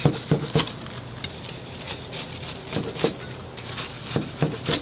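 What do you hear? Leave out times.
A knife slicing through the crisp panko crust of a deep-fried breaded pork cutlet: a crackly crunch with sharp knocks as the blade reaches the cutting board. It comes in several groups of two or three strokes.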